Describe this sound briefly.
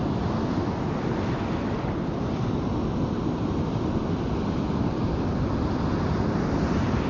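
Pacific surf breaking close by and washing up the beach.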